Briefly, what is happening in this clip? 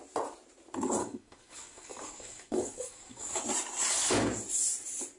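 A rigid cardboard gift box and a paper carrier bag being handled on a table.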